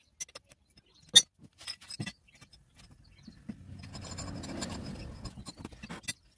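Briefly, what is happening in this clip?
Scattered metallic clinks and taps as hand-pump parts (the pump rod, nuts and fittings) are handled and struck with a hammer against a brick.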